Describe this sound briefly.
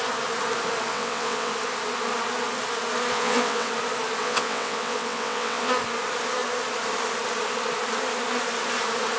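Honey bees buzzing at a busy hive entrance: a steady hum of many wings, with a few brief louder buzzes as single bees fly close by. The colony is foraging hard, bringing in pollen and nectar.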